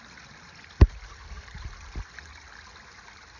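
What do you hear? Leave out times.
Koi pond waterfall running, a steady trickling, splashing flow of water.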